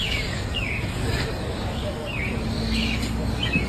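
A songbird singing a run of short, slurred chirps, about two a second, over a faint outdoor background hum.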